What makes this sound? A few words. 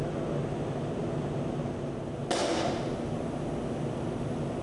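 air handling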